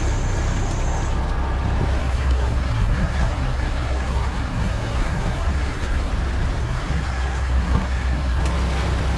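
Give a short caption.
Volvo Penta marine engine of a motor cruiser running steadily underway, a constant low rumble.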